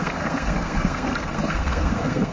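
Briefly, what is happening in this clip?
Seawater streaming and splashing down off a rock overhang close to the microphone: a steady wash of falling water full of small drop splashes.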